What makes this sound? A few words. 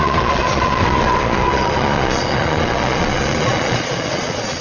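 freight train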